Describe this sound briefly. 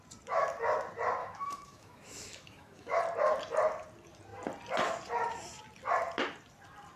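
A dog barking repeatedly in short runs of a few barks each.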